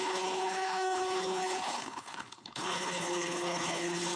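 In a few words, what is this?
hand blender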